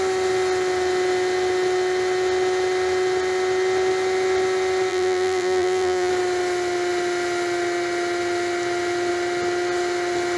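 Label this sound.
motorcycle engine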